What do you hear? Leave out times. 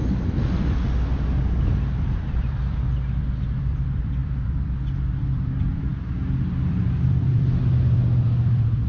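A motor vehicle's engine running.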